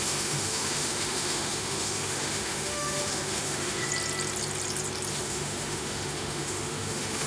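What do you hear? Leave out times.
Sliced onions and mint leaves sizzling in hot oil in a pot.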